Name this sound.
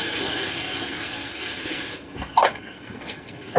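aerosol spray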